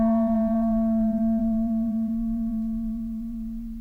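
A clarinet holds one low note in its bottom register and lets it fade slowly away to almost nothing.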